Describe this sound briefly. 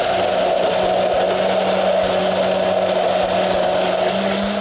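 Hand-held immersion blender running steadily in a tall beaker, puréeing a red pepper, potato and garlic sauce.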